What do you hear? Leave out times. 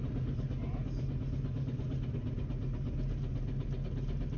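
A car's engine running steadily at a crawl, heard from inside the cabin as a low drone.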